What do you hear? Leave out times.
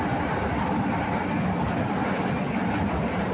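LRT Line 1 light-rail train running along its elevated track, heard from inside the car: a steady, loud rolling rumble of wheels on rails.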